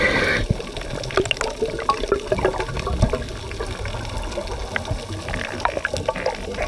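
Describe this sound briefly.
Scuba breathing heard underwater through a regulator.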